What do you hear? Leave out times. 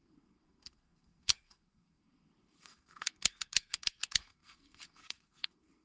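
Smith & Wesson M&P 40 non-blowback CO2 pistol firing.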